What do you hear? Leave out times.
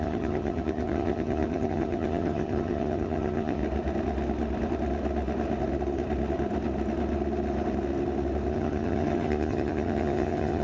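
Midget race car's engine running hard and steady at high revs, heard from the onboard camera, with a low rumble underneath.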